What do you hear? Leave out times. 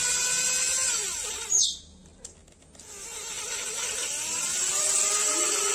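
Small power-tool motor spinning a wooden cigarette-holder pipe while it is hand-sanded with sandpaper.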